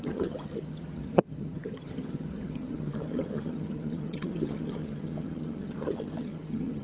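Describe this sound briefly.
Water swishing and lapping against the hull of a moving fishing kayak, a steady wash of noise.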